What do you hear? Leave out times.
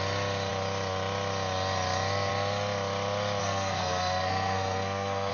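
Backpack brush cutter's small petrol engine running steadily at high speed, its pitch wavering and dipping slightly as the blade cuts through tall grass.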